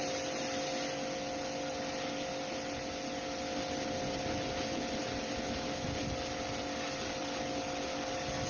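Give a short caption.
AC service jet pump running with a steady motor hum while its spray gun hisses a high-pressure water jet onto an air conditioner's indoor unit.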